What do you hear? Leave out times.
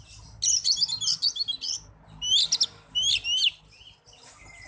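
Oriental magpie-robin (kacer) singing.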